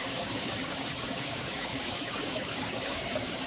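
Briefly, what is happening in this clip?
Mountain valley stream flowing steadily over rocks, a continuous gurgling and trickling with a rolling, bubbling quality.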